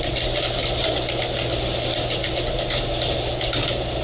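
Typing on a computer keyboard: a quick, uneven run of quiet key clicks, several a second.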